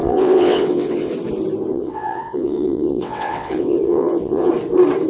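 Pigeon cooing in repeated low phrases, with a few short, higher calls in between.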